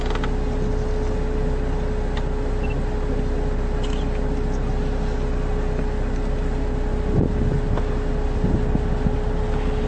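Steady low rumble of an idling vehicle engine with a constant hum over it, and one short knock about seven seconds in.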